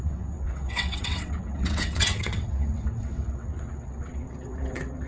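Cat eating dry kibble from a metal tray: kibble clinks and scrapes against the metal with crunching, in a few short clusters, loudest about two seconds in.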